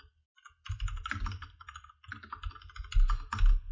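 Typing on a computer keyboard: a quick run of keystrokes starting about a second in, with two heavier strokes near the end.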